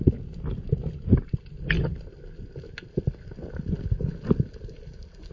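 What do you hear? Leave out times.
Muffled underwater sound: water gurgling and rumbling, with scattered short clicks and knocks throughout.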